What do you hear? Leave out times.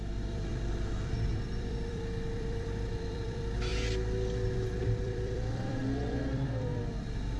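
Caterpillar 914G wheel loader's diesel engine running as the machine drives, heard from inside the cab.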